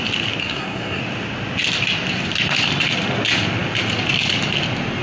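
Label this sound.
cat playing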